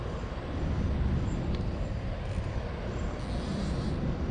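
A steady low rumbling noise, dense and without any clear rhythm or tone.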